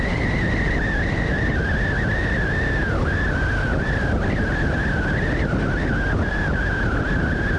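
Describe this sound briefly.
Motorcycle on the move at steady road speed: heavy rush of wind and road noise with a high whine running through it that wavers a little in pitch.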